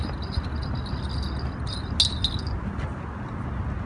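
Fishing reel's line-out clicker ticking rapidly as a fish runs with the bait, stopping about two and a half seconds in with a sharp click as the rod is picked up. Low wind rumble on the microphone throughout.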